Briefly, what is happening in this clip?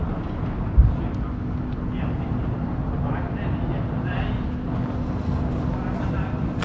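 A steady low engine drone and rumble, the sound of harbour machinery or traffic.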